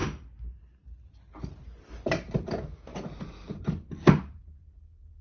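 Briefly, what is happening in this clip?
Metal guide-rail slot clamp being fed through the rail's slot and tightened against a plywood jig: a series of metal clicks and knocks with some scraping.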